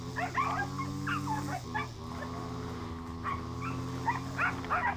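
Dogs fighting: a steady low growl runs under many short, sharp yips and barks.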